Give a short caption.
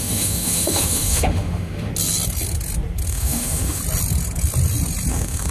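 Fishing reel being cranked with a ratcheting click while a big fish is fought on the line, over the steady low rumble of the boat.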